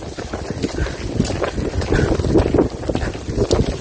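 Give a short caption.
Hoofbeats of ridden horses moving fast on a sandy dirt trail: a dense, uneven run of knocks.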